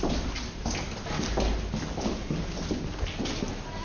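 Footsteps on a hard floor, about two steps a second.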